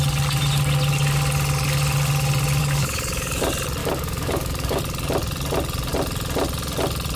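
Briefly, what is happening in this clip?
A small motor running.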